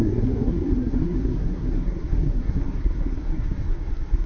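Steady low rumble of outdoor background noise, with no clear voices or distinct events.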